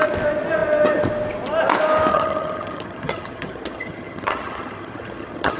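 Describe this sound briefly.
A long badminton rally.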